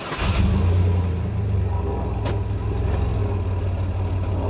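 Chevrolet Blazer's engine started: a brief burst of cranking that catches within about half a second, a quick flare of revs, then steady idling.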